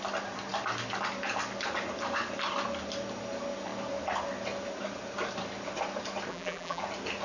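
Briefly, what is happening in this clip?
Dog eating a wet chicken-liver and rice mash from a stainless steel bowl.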